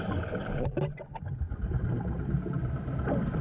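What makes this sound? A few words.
underwater ambience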